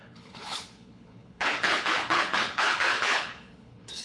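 A brief rustle, then a rapid run of sharp knocks or taps on something hard, about five a second for roughly two seconds.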